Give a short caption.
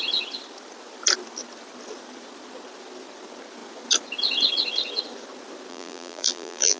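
Close sharp lip smacks and mouth clicks of someone eating with their fingers and chewing.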